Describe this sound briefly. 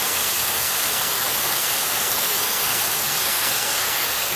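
Water falling steadily in a curtain from a pool fountain's square canopy and from arcing jets, splashing into the basin as an even rush.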